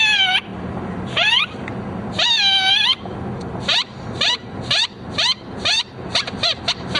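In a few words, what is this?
straw squeaker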